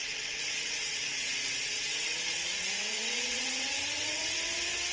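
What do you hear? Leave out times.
Homemade compressed-air rotary engine, built from copper pipe and electric-motor parts and run at 40 psi.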